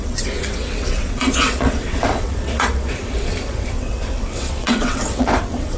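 A spatula and a steel ladle scraping and knocking against a kadhai as cooked potato-and-vegetable curry is scooped out into a serving dish: a few scattered clinks and scrapes, over a low steady hum.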